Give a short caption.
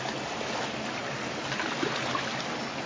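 Steady splashing and running water, with a low steady hum underneath and scattered sharp splashes. This is the sound of fish being netted in a hatchery raceway and fed through a fish-pump hopper.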